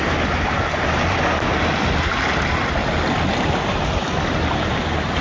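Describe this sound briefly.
Steady seashore ambience: small waves washing against a rocky shore, with wind on the microphone.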